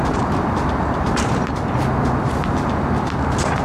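A steady background rush with a few sharp knocks: one loud knock a little under two seconds in, then three fainter ones near the end. These are the struck ball landing and bouncing off the court and fence.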